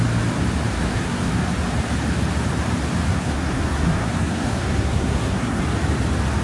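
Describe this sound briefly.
Steady background noise of a busy city street: many passers-by talking and traffic running, with no single sound standing out.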